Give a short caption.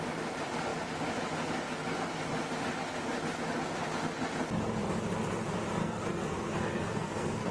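Chevrolet Corvette C6R GT1's 7.0-litre V8 race engine running steadily at idle, loud.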